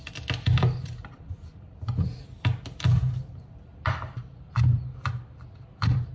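Chef's knife chopping garlic cloves on a wooden cutting board: about eight separate, irregularly spaced knocks of the blade against the wood.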